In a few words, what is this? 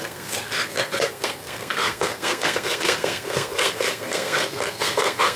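paper envelope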